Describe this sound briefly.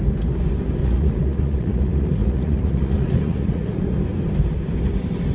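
Cabin noise of an AirAsia Airbus A320 rolling down the runway after touchdown: a loud, steady low rumble heard through the fuselage.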